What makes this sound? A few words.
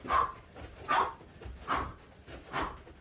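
breathing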